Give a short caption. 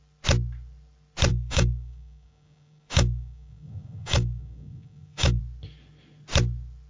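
Computer mouse clicking.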